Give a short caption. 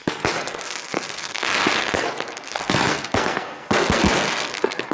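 Consumer aerial fireworks firing in a rapid barrage: a dense run of launch thumps, bursts and crackling, with a few brief lulls.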